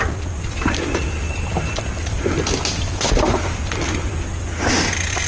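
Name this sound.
footsteps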